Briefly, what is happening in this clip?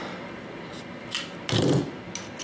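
Small metal paintball-marker regulator parts handled and unscrewed by hand.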